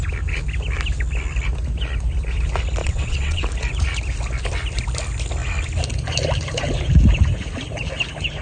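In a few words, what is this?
duck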